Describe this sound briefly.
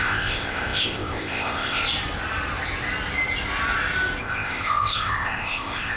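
Birdsong of many chirps and sweeping whistles from a film soundtrack, played through a theatre's speakers, over a low steady hum.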